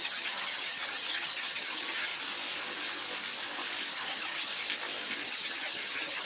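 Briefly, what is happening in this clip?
Waterfall: a steady rush of falling water, an even hiss that doesn't change.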